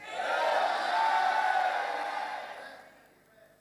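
A church congregation cheering and shouting together, swelling about half a second in and dying away by about three seconds.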